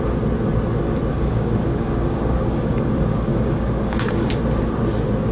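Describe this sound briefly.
Steady low hum of background noise.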